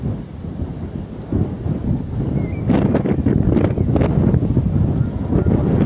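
Wind buffeting the camera microphone, a low rumble that grows louder about three seconds in.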